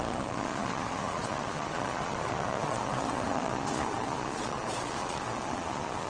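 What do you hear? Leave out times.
Steady outdoor background noise, a constant hiss like distant road traffic, with faint light ticks here and there.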